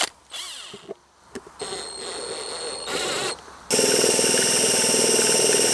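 A few short knocks and rattles, then about four seconds in a cordless drill starts up and runs steadily with a high whine, an 8 mm masonry bit boring into the rusted bolt inside the Homelite trimmer spool's nut, meant to bite the reverse-threaded nut and unscrew it.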